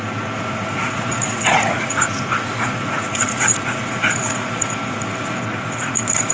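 Two Siberian huskies play-fighting, giving a brief falling whine about one and a half seconds in and a few short yips, over a steady background hum. Sharp clicks near the end are the loudest sounds.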